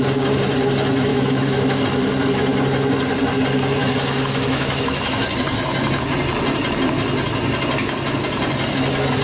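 Feed pellet mill running steadily with a constant hum, pressing the third pass of chicken feed into pellets.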